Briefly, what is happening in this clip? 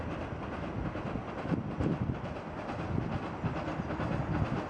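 Steam locomotive hauling a train of coaches approaches, working with steam at the chimney, its running noise growing steadily louder.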